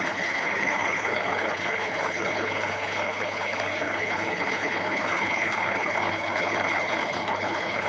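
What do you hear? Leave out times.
Milling machine running with a centre drill in the chuck, spotting the mark for a small hole in a steel part: a steady low motor hum with a thin high whine above it, starting suddenly and running on unchanged.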